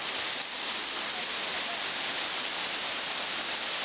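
Fast-flowing river rushing steadily, a continuous even hiss of moving water.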